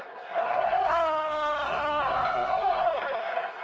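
Hacksaw Jim Duggan's drawn-out 'Hooo!' battle cry, shouted into a microphone over the PA. One long call held on a steady pitch for about three seconds, sliding down at the end, with crowd noise underneath.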